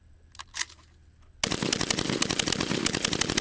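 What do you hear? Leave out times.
Saiga 12 12-gauge shotgun firing three long rapid bursts, each one emptying a 20-round MD-20 drum without a stoppage. Between the bursts come scattered clicks and clatter as the empty drum is swapped for a fresh one.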